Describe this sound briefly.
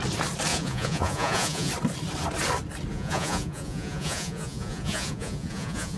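Automatic car wash's cloth strips and brushes rubbing and swishing over the car body in irregular sweeps, heard from inside the car, over a steady low hum of the wash machinery.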